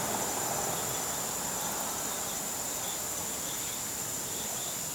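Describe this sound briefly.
Steady high-pitched chorus of night insects.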